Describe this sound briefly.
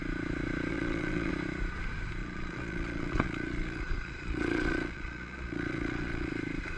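Kawasaki KLX 250 dirt bike's single-cylinder four-stroke engine running under way on a dirt track.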